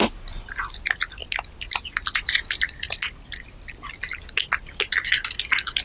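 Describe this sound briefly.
A cat biting and chewing dried seaweed sheets, close up.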